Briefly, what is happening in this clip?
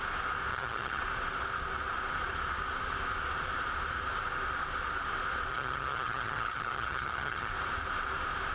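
Steady wind roar over a helmet-mounted camera while a Ducati motorcycle's L-twin engine runs at an even cruising speed underneath, with no revving or gear changes.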